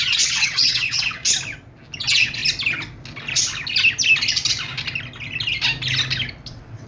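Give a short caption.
A flock of caged budgerigars chattering and warbling without pause: dense, rapid high chirps and squawks over a faint low hum.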